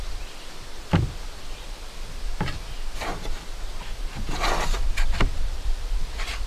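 Hands handling a knotty-pine board panel on a table: several light knocks of the wood and a brief scrape a little past halfway, over a steady low rumble.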